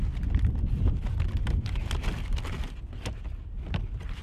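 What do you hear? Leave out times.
Vinyl soffit panels rattling and clicking as gloved hands push and snap them back into place under the eave, over a steady low rumble.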